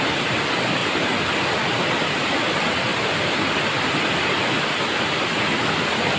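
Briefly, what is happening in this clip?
River water rushing steadily over rocks, an even unbroken roar.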